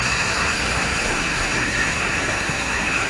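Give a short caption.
Steady rush of a river's riffles and rapids.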